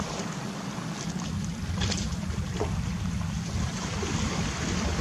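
Wind rumbling on the microphone over a steady outdoor hiss, with a few short, high calls from sand martins at the nesting colony, the clearest about two seconds in.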